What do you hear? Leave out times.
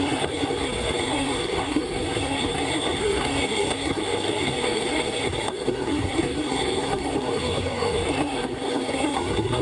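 Shweeb pod's wheels running along its overhead monorail rail, a steady loud rumble and whine inside the pod's shell. A thin whining tone in it slowly falls in pitch.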